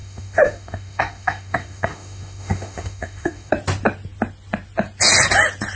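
Tabby cat suckling and chewing on a duvet cover, making irregular wet smacking clicks. Near the end comes a loud breathy burst of noise lasting about half a second.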